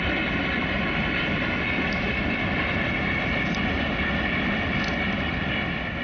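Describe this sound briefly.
Engine of a Romanian 060-DA (LDE2100) Sulzer diesel-electric freight locomotive running.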